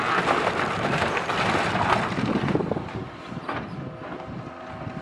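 A house's walls cracking and crashing apart as an excavator's grab tears at them, with debris breaking off and falling. The crashing eases after about three seconds, leaving the excavator's engine running steadily.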